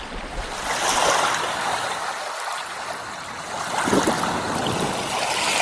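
Small wind-driven waves lapping at a lakeshore: a steady, even hiss.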